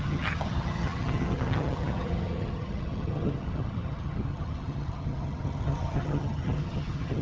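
Wind buffeting an action camera's microphone: a steady, loud low rumble.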